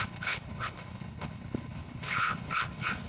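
Safety razor scraping stubble through lather on the neck in short, quick strokes, about three a second: three strokes, a pause of over a second, then a run of about five more. A cross-grain pass.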